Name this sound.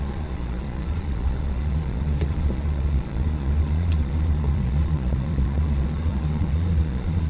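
car interior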